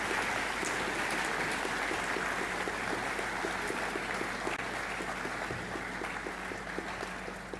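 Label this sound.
applause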